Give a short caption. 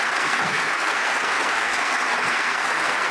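Conference audience applauding steadily: dense, sustained clapping from a full hall.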